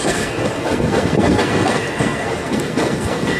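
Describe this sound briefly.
Passenger train running along the track, its coach wheels clattering over the rails with a steady rumble, heard from an open coach window.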